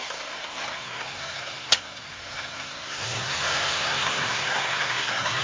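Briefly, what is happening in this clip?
A Jeep's engine running as the vehicle drives up and pulls to a stop.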